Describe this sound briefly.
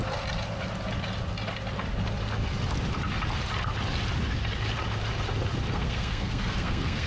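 Claas Arion 650's 6.8-litre six-cylinder diesel pulling steadily under ploughing load, with a constant rushing and crackling of soil turning over the Lemken five-furrow reversible plough's bodies.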